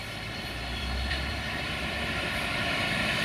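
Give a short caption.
LDH1250 diesel-hydraulic locomotive hauling a freight train, its engine running with a steady whine over a low rumble.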